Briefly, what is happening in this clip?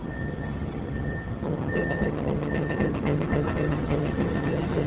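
Heavy excavation machinery at work: a Caterpillar 336 hydraulic excavator runs and drops bucket loads of broken rock into a steel dump-truck body, giving two long rattling clatters, over the running of diesel engines. A truck's reverse alarm beeps evenly through much of it.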